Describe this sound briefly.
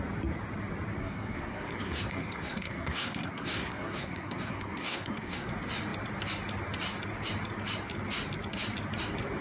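Hand trigger spray bottle squirting water onto a shot timer in short hissing squirts.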